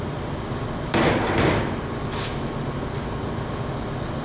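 Two sharp metal knocks about half a second apart, with a fainter clink after, from a stainless-steel saucepan knocking against steel as the last of the caramel is emptied into a steel bowl. A steady kitchen background noise lies under them.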